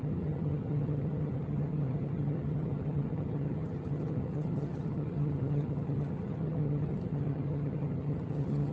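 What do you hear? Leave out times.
Steady drone of an airliner cabin in flight: even engine and air noise, strongest in the low range, with no change in level.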